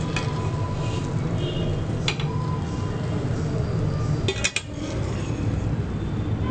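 A steel ladle stirs and lifts cooked biryani rice in a stainless steel pot, with soft scraping and a few sharp metal clinks against the pot. The loudest clinks come in a cluster about four and a half seconds in, and the pot rings briefly after some of them.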